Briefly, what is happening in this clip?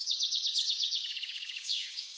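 Birds singing faintly.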